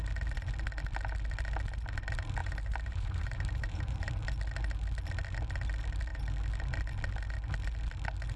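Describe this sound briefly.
Steady, loud low rumble of wind buffeting the microphone of a handlebar-mounted GoPro on a moving cyclocross bike, mixed with tyre and road vibration carried through the mount and scattered small knocks and rattles from the road surface.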